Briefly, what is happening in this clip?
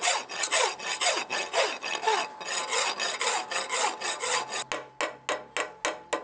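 A hand saw is stroked rapidly back and forth across a steel spur shank, cutting the grooves for a wire inlay.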